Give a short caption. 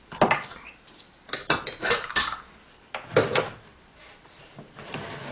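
Metal parts of a vintage electric moka pot clinking and knocking together as it is taken apart.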